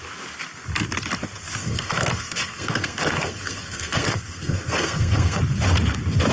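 Footsteps of a hiker wearing microspikes, crunching in snow and stepping on a wooden stile, an irregular crunch or clack with each step. A low rumble builds underneath from about five seconds in.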